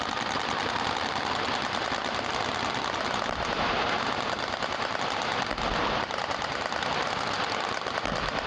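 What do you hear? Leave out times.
Many machine guns firing full-auto at once, a continuous dense rattle of shots.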